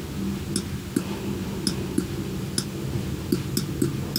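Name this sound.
stylus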